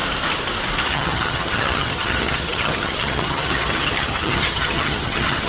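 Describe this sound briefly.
Grey horse cantering and jumping on arena sand.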